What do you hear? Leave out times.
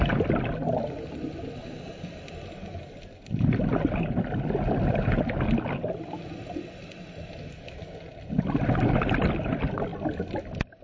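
Scuba regulator breathing heard underwater.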